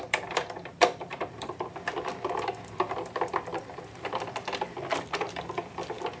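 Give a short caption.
Hand-cranked Cuttlebug embossing machine.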